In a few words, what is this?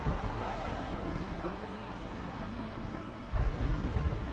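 concrete pump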